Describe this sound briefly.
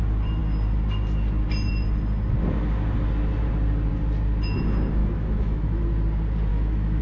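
Fishing boat's diesel engine running with a steady low drone.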